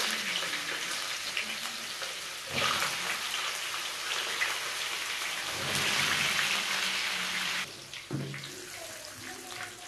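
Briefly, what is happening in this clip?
Vegetables sizzling in hot oil in a frying pan.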